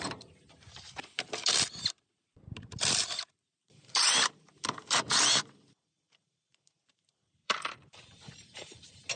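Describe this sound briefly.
Metal clinks and knocks from axle parts being handled, broken up by several short bursts of a cordless impact wrench working on the axle housing.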